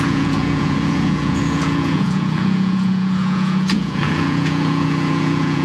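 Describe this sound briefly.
Drain jetting unit's engine and high-pressure pump running steadily while the jet hose blasts through a blocked sewer pipe, the engine note stepping up and down a few times.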